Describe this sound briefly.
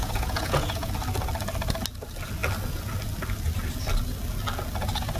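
Toy poodle puppies nosing and chewing a metal-pinned slicker brush on carpet: scattered small clicks and scratches.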